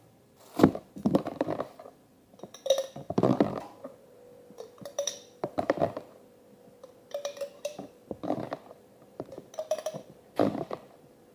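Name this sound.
kitchen utensils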